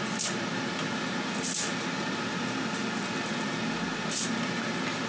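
Steady whir of a running kitchen appliance fan, with a few light ticks as raw shrimp are laid onto coarse salt on foil.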